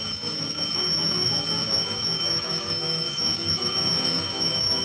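A bell ringing without a break on one high pitch, starting suddenly.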